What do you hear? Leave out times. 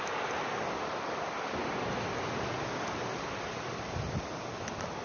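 Ocean surf breaking and washing up the beach, a steady rush of waves.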